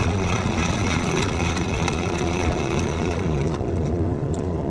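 Steady distant mechanical hum: a low rumble with a faint high whine over it and a few light ticks.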